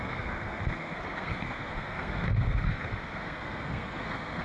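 Wind buffeting the microphone in low rumbling gusts, the strongest about two and a half seconds in, over a steady rush of river water.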